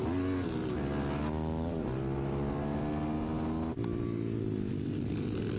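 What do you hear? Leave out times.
Small single-cylinder four-stroke pit bike engines being ridden: the pitch climbs and drops again and again as they are revved up and eased off through the gears.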